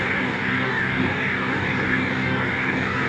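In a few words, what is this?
diesel railcar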